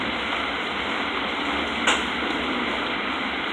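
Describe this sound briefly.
Heavy storm rain falling steadily, an even hiss.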